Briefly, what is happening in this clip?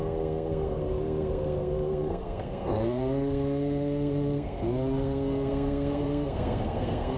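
Off-road vehicle engine running under way on sand.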